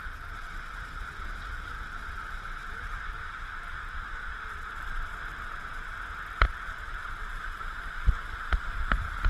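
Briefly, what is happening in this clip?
Wind buffeting and road rumble picked up by a camera riding on a recumbent bicycle at speed, with a steady high hum and frequent short knocks and thumps as the bike jolts over the road surface.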